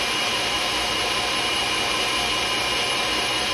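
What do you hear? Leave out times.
KitchenAid stand mixer whipping egg whites and sugar into meringue.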